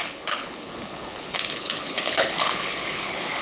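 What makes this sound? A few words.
chopping and frying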